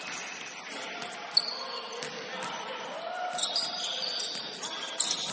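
Basketball being dribbled on a hardwood gym floor, with sharp bounces and high squeaks of sneakers on the court during play.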